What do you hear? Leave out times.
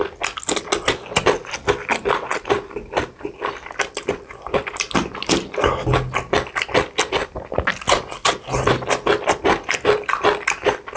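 Close-miked chewing of mouthfuls of rice and curry eaten by hand.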